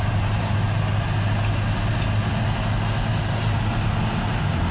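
A car's engine and tyre noise heard from inside the cabin while driving: a steady low hum with an even hiss over it.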